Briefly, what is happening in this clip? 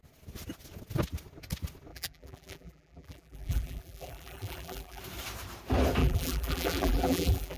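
Handling noise from work on wiring and tools: scattered clicks, clinks and knocks.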